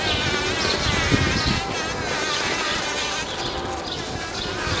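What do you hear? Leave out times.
Bumblebees buzzing as they forage on a poppy flower: a low, steady hum that comes and goes as the bees fly in and settle.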